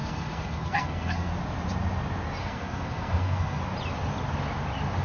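A dog whining and yipping briefly a few times, one short rising whine about half a second in and more near the end, over a steady low background rumble.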